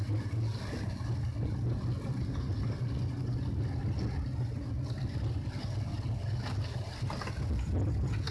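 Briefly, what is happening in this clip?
Car driving on a rain-soaked road in a typhoon, heard from inside the cabin: a steady low rumble of engine and tyres on the wet surface, with rain and the windscreen wipers on the glass and a few sharper knocks.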